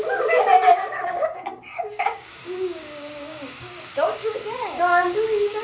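Children's voices: giggling and wordless vocal sounds, with a long drawn-out sound in the middle.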